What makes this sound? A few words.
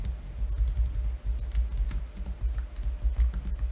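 keyboard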